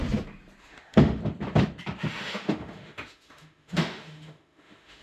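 Plastic storage bins and household items being handled and set down: a series of knocks and rustles, the loudest a little over a second in and another sharp knock about four seconds in.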